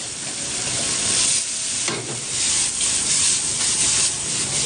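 Noodles sizzling in a hot wok as they are stir-fried, with a metal ladle scraping and clanking against the wok several times.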